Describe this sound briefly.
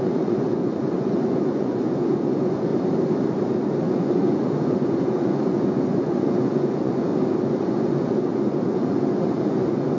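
Steady cabin noise of an aircraft in cruise flight: engine and airflow noise heard from inside the cabin, an even, unchanging low rush.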